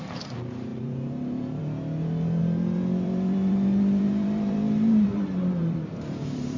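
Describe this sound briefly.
Car engine pulling away and accelerating.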